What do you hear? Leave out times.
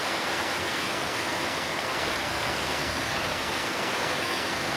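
Loud, steady rushing hiss of heavy rain and wet-road spray around a moving Hino Selega HD coach, with a low rumble that comes and goes underneath.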